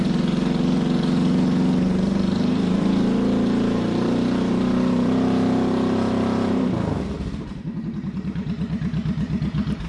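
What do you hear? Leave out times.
Honda VT1100's V-twin engine with straight pipes, held at raised revs for a charging-system test.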